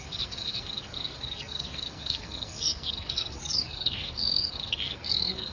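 Small birds chirping: many short chirps and quick falling whistles, over a steady high pulsing trill.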